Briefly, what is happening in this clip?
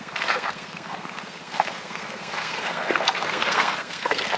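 Irregular splashing and sloshing of shallow muddy water, with rustling of water plants, as a bamboo plunge-basket fish trap is pushed down into the water and hands work inside it for fish. The splashes come in uneven bursts.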